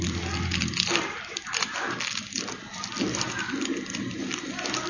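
Plastic packaging crinkling and crackling as a coiled microphone cable is handled and untangled, a dense run of small irregular clicks.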